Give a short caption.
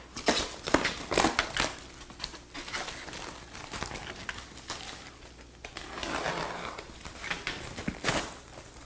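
Plastic shrink wrap being slit with a utility knife and pulled off a styrofoam box, crinkling and tearing in irregular bursts throughout.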